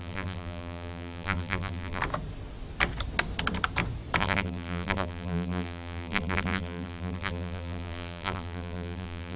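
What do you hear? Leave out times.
Typing on a computer keyboard: slow, uneven keystrokes that come in short runs with brief pauses between them.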